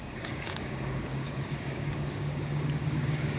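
Low, steady motor hum, like a vehicle engine running, growing a little louder through the second half.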